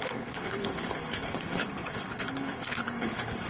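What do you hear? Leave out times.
Small plastic clicks and snaps, scattered and irregular, from a Bakugan toy being handled and its hinged parts folded and snapped shut.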